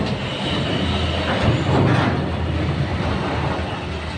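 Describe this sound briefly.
Diesel truck engines running as the trucks drive up a steel ferry loading ramp.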